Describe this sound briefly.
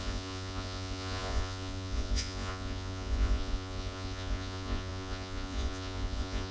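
Goat liver frying in a pan, a steady sizzle, with a few sharp knocks of the stirring utensil against the pan.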